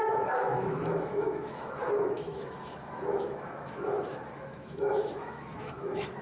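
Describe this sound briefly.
Dogs barking in a shelter kennel, in clusters of short barks with pauses between.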